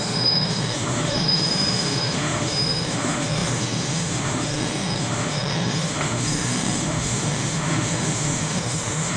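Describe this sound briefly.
Fiber laser cutting machine at work on steel sheet.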